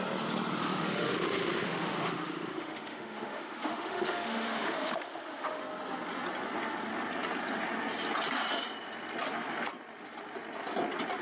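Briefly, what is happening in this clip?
Komatsu hydraulic excavator's diesel engine running as it works, with a few sharp knocks of rubble dropping into a steel dump-truck bed.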